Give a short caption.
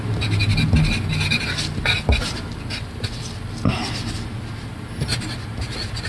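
Wooden pencil writing on paper: faint scratching strokes, with a few sharp ticks as the pencil touches down.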